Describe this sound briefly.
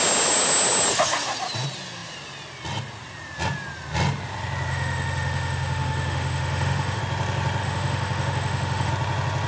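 Mack E9 V8 diesel engine running hard with a high whine that rises in pitch.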